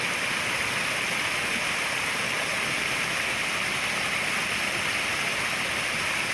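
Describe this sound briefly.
Running water at a koi pond: a steady, even rush of splashing water that does not change.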